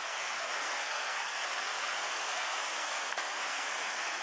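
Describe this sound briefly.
Mountain stream rushing and splashing over boulders, a steady rush of white water.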